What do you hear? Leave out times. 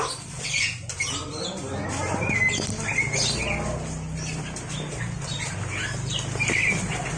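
Free-range village chickens foraging and clucking, with small birds chirping in short calls throughout.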